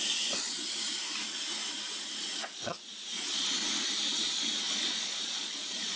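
Hot air rework station blowing a steady hiss while a replacement memory chip is reflowed onto the board. The hiss drops out briefly with a click about two and a half seconds in, then comes back, over a low steady hum.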